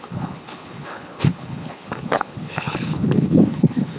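Footsteps on a paved road and the knocks and rubbing of a handheld phone being carried while walking, with a rougher handling rumble in the last second.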